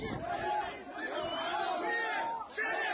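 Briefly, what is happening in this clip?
A crowd of protesters shouting, many raised voices overlapping one another.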